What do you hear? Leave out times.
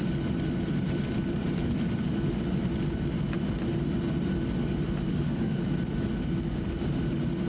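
Cabin noise of a Boeing 737-800 taxiing: the steady rumble of its CFM56 jet engines at low taxi power, with a few steady tones on top.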